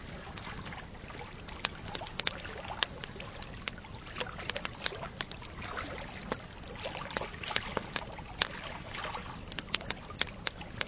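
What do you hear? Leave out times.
Wood fire of burning logs crackling: a steady hiss of flames with frequent sharp pops and snaps.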